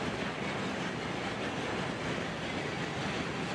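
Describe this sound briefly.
Rail tank cars of a freight train rolling past close by: a loud, steady rumble of steel wheels running on the rails.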